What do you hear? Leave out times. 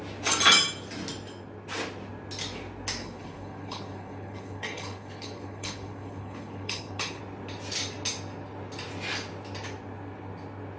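Metal hand tools and parts clinking and knocking irregularly against the bolted flange of a fire-pump valve during a leak repair.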